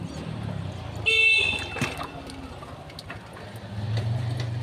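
A vehicle horn sounds once, briefly, about a second in; a low steady hum comes in near the end.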